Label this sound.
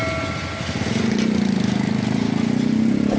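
freight train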